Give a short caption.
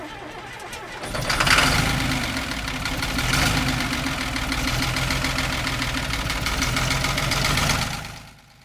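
An engine starts and runs steadily with an even low pulsing.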